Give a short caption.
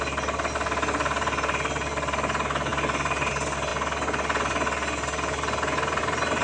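Truck-mounted borewell rig drilling rock with a down-the-hole air hammer: rapid, steady hammering over the drone of the rig's engine and air compressor, while water and rock cuttings are blown out of the hole.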